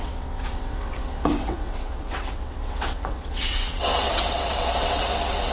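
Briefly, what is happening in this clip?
Water running into an aquarium with a steady hiss.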